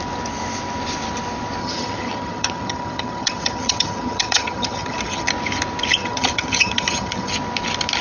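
Small Phillips screwdriver unscrewing the tiny camera screws from a Nokia X7's metal frame: light, irregular clicks and ticks of the tip in the screw heads, starting about three seconds in and loudest around the middle, over a faint steady hiss.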